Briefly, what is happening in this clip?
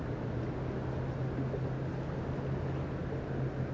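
Steady rush of flowing river current, loud and even, with a low steady drone underneath.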